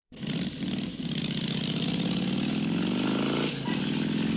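Motorcycle engine accelerating hard, its pitch climbing steadily. About three and a half seconds in the pitch and level drop briefly as it shifts up a gear, then it pulls on.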